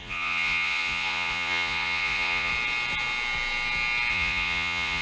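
Rink scoreboard buzzer sounding one long, steady buzz of about five seconds, then cutting off.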